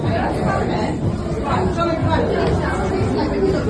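Indistinct chatter of many people talking at once, a steady murmur of overlapping voices with no clear words.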